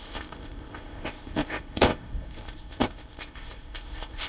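Handling noise of records in card and paper sleeves being put down and picked up: a string of soft knocks and rustles at irregular intervals, the loudest about two seconds in.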